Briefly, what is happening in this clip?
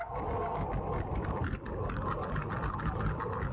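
Wind rushing over the microphone and road noise from a bicycle descent at speed, with a steady buzzing drone on top.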